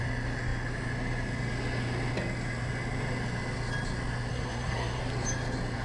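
IDEXX Quanti-Tray Sealer running, its motor drawing a filled Quanti-Tray in its rubber mat through to seal it: a steady low machine hum.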